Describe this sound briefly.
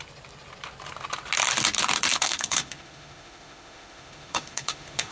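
Hard plastic toy vehicles, a toy auto-rickshaw and a toy truck, cracking and snapping as a car tyre crushes them.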